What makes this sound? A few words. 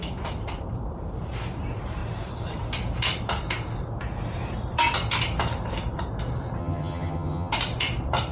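metal clicks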